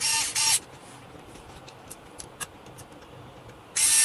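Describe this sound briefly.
Small electric screwdriver whirring in short bursts as it drives small screws.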